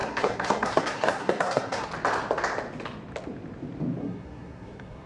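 Small audience applauding, the clapping thinning out and dying away about three seconds in.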